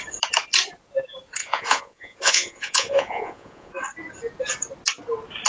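Irregular light clicks and taps of computer keyboard and mouse use, picked up by a video-call microphone, about a dozen in all, with the sharpest a little after five and a half seconds in.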